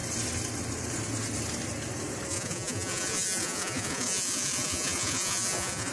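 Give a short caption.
Soaked black-eyed peas frying in oil and tomato-onion masala in a steel pot while being stirred with a wooden spoon.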